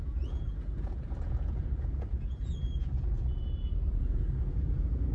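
Car driving in slow town traffic, heard from inside the cabin: a steady low rumble of engine and road noise. A few brief high-pitched beeps come through just after the start and again about three seconds in.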